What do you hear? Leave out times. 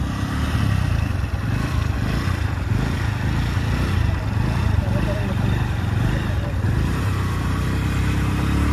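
Motor vehicle engines running steadily, a continuous low rumble, with indistinct voices in the background.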